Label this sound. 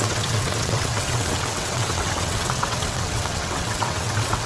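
deep frying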